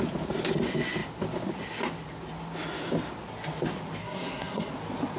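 Metal parts and hand tools of a small engine being handled during reassembly: scattered clicks and light knocks, a cluster about half a second in and the sharpest click about two seconds in.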